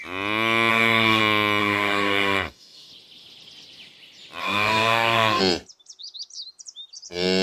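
Cow mooing: three long, drawn-out moos, the first the longest and the last starting near the end. Short high bird chirps come between the second and third moo.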